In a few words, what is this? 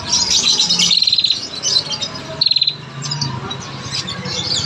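warbler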